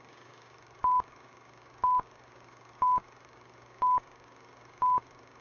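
Film countdown leader beeps: five short, identical high beeps, one each second, over a steady hiss and low hum. The hiss and hum cut off suddenly near the end, after the last beep.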